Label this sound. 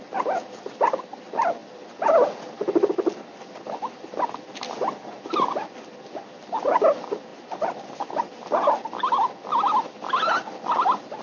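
guinea pig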